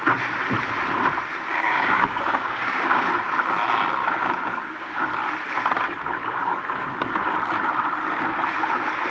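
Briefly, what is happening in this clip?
Water rushing and splashing along the hull of an RS Aero single-handed racing dinghy sailing fast in 15–20 knots of wind: a steady hiss broken by frequent small slaps.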